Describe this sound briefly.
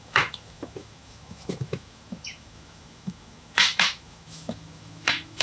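Sharp, irregular wooden knocks, some in quick pairs: a hammer tapping round log-slice pavers into place on the ground.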